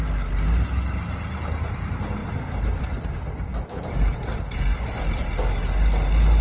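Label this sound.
truck engine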